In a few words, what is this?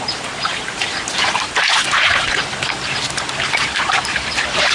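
splashing gravel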